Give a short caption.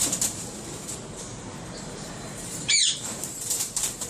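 Caged parrots screeching.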